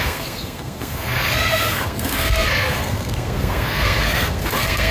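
An applicator pad on an extension pole rubbed back and forth over vinyl RV awning fabric, working in cleaner or protectant. There are about four even strokes, each a swish with a squeak that rises and falls.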